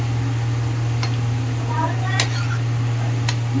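A steady low hum, with a few light clicks of a steel ladle against a kadhai as a curry is stirred.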